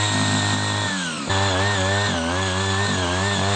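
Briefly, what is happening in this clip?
Small petrol engine of a CY80 foldable mini tiller running hard while its eight rotary blades churn through grass and soil.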